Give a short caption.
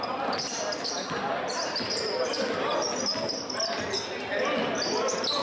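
Basketball bouncing on a gym's hardwood floor among many voices echoing in the hall.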